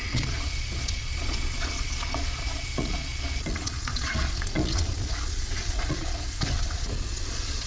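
Blanched almonds and pine nuts frying gently in hot oil in a non-stick pan, a steady sizzle, stirred with a silicone spatula that gives scattered light scrapes and clicks.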